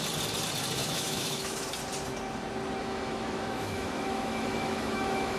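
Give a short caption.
Nakamura-Tome SC-300II CNC lathe running with a steady machine hum.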